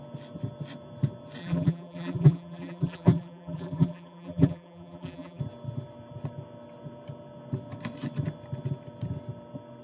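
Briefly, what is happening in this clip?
Kitchen food preparation.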